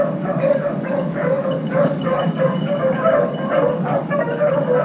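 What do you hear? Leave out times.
Beagle pack baying on a rabbit's trail, a continuous run of short repeated bawls and yelps.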